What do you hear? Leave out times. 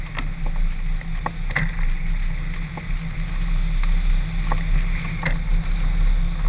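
Wind rushing over a microphone on a camera mounted to a hang glider's wing in flight.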